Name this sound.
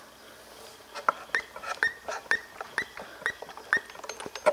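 primer bulb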